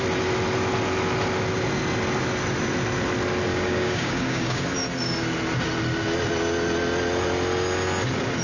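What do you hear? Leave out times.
Mosler race car's V8 engine heard from inside the cockpit under hard acceleration.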